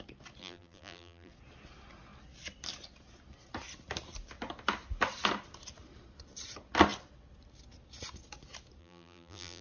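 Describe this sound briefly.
Pokémon trading cards being flicked through by hand: short dry snaps and slides of card against card, irregular.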